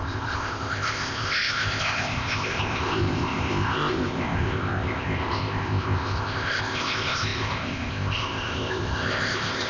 Silverstone Circuit, Towcester, UK - british motorcycle grand prix 2019 ... moto grand prix ... fp2 ...
british motorcycle grand prix 2019 ... moto grand prix ... free practice two ... maggotts ... lavalier mics clipped to bag ... background noise ...
23 August 2019, 14:10